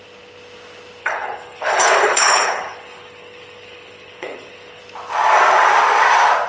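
Handling of a glass jar while aubergine slices are pressed into it by hand: short rubbing and rustling, with a sharp clink against the glass that rings briefly about two seconds in. Near the end comes a rubbing scrape lasting about a second and a half.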